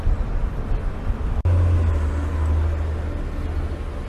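Steady low rumble of outdoor street ambience, with a brief sharp dropout about one and a half seconds in, after which the low rumble is stronger.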